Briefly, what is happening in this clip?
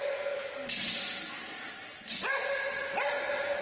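A dog barking excitedly as it runs an agility course.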